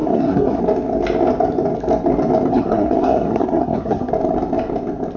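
A steady mechanical whirring hum, dense and fluttering, that fades out at the end.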